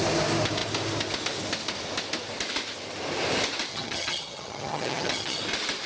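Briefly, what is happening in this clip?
Passenger train passing close by behind a GM class 65 diesel-electric locomotive.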